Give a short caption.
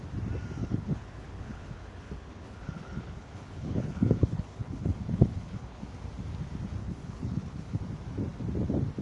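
Wind buffeting a handheld phone's microphone in irregular gusts over the steady sound of city street traffic.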